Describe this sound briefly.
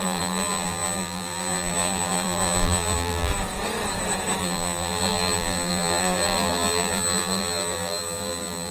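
Homemade 3D-printed quadcopter's electric motors and propellers spinning up and running with a steady hum and a high whine.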